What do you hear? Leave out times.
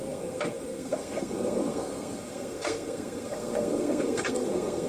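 A few sharp metal clicks as the transmission drive cable and linkage of a Honda HRZ216 mower is pulled and let go by hand.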